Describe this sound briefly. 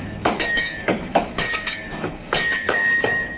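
Hammer striking steel strips laid on an old tyre: runs of rapid metal clanks that ring, with short pauses between runs.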